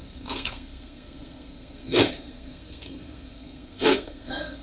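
A child's short breaths through the nose, four or five quick puffs in a quiet room, the loudest about two seconds in.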